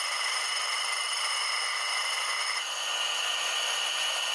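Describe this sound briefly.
Electric motor spinning a diamond cup wheel while a homemade scraper is sharpened against its face: a steady whine and grinding hiss.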